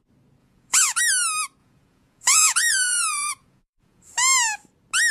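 A dachshund puppy howling: four high yowls, each rising and then falling in pitch, the last one long and drawn out.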